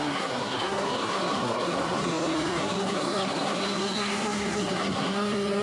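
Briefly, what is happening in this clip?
Sur-Ron Light Bee X electric dirt bike being ridden over a dirt track: steady rushing ride noise with pitched tones that rise, fall and wobble as speed changes.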